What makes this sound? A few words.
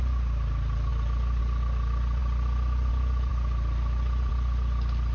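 car engine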